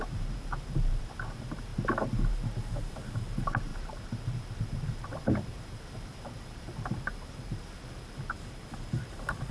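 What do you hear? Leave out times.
Water lapping and slapping against the hull of a Hobie Adventure Island sailing kayak.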